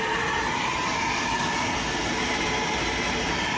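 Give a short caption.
Saenz flow bench running, its motors pulling air through the port of an AFR 205 small-block Ford aluminium cylinder head at a test depression of about 28 inches of water: a loud, steady rush of air with a hum.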